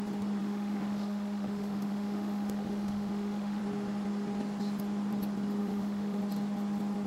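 Steady low electrical-sounding hum, unchanging in pitch, with a few faint light ticks.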